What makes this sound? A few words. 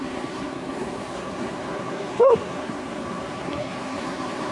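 waterfall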